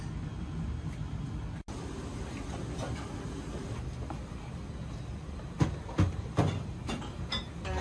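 Restaurant kitchen background: a steady low rumble of ventilation and refrigeration machinery, cut off for an instant about one and a half seconds in. Near the end come a few sharp knocks and clatters of kitchen utensils.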